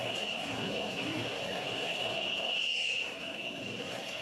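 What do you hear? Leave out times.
Enshu 609DD-1 CNC machining centre milling a circular pocket in a metal block with an end mill under coolant.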